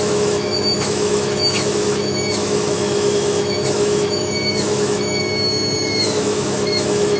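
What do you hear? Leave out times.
Sebo upright vacuum cleaner running steadily with its hose sucking dust off a round filter.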